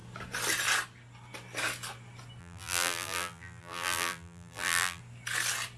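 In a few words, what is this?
trowel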